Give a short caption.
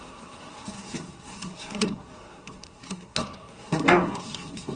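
Scattered light clicks and knocks of a plastic lawn mower recoil starter housing and a screwdriver being handled while the starter rope is threaded through.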